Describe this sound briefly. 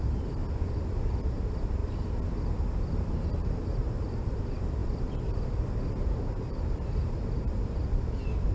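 Insects chirping faintly in a steady pulsing rhythm, over a steady low outdoor rumble.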